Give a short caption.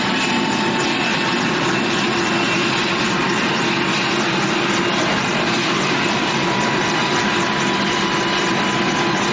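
Bell 206 JetRanger's turbine engine spooling up.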